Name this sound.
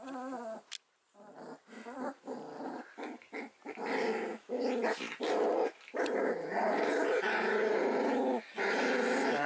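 puppy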